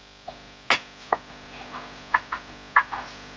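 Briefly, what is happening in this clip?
Wooden spoon knocking and scraping against a glass baking dish as mashed potato is smoothed: a handful of sharp clicks.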